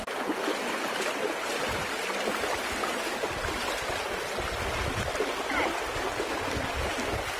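Shallow stony stream rushing steadily, with the splashing of feet wading and running through the water.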